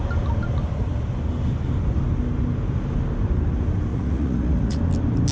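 Motor scooter running at low speed, a steady low rumble, with a few sharp clicks about five seconds in.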